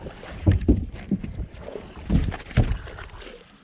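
Irregular low thumps and rumble of people moving on a bass boat's carpeted deck, picked up by a body-worn camera, loudest about a second in and again between two and three seconds in.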